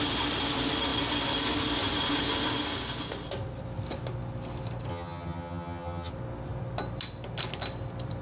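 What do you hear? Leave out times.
South Bend metal lathe running, a steady motor and belt-drive hum with the bar stock spinning true in the chuck.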